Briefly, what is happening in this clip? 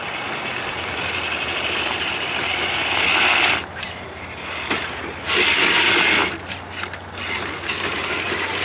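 Radio-controlled scale crawler truck's electric motor and geared drivetrain whining at low speed, pitch shifting as the throttle changes, while its tyres scrabble and scrape over rock and gravel.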